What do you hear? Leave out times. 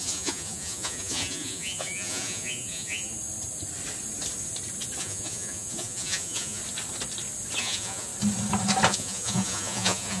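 Steady high-pitched insect chorus with occasional bird chirps, over scattered small clicks and knocks from calves nosing around a plastic bucket.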